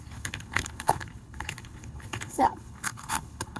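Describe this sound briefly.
Melted, sticky slime being poked and pulled by fingers in a plastic tub: a scatter of sharp clicks and pops.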